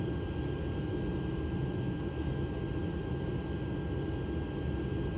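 Steady flight-deck noise of a Boeing 777-300ER on final approach: an even rush of airflow and engine rumble, mostly low, with a thin steady high whine over it.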